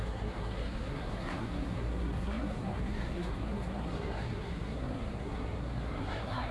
Walking in the Old market and community, traffic sound